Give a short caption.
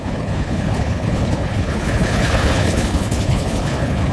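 Passenger train coaches running past close by on a steel truss railway bridge.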